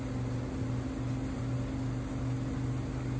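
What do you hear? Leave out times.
Wake boat's inboard engine running steadily at towing speed, a constant low drone over the churn of water from its wake.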